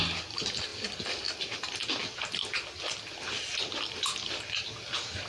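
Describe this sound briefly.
People chewing a meal of rice and chicken curry eaten by hand, with wet mouth noises and many short, irregular clicks and smacks.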